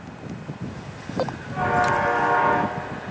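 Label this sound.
train horn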